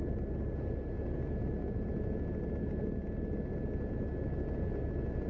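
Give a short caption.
Steady low rumble of engine, road and wind noise heard from inside a moving car, with a thin steady high tone running through it.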